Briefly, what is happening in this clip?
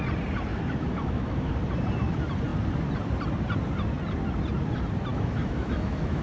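Flock of gulls calling, many short overlapping calls over a steady wash of surf on a beach.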